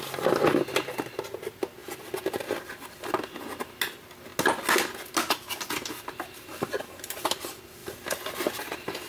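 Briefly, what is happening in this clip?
A cardboard box being handled and emptied, with rustling and irregular knocks and clinks as metal and plastic pipe clamp parts are tipped out and set down on a wooden workbench.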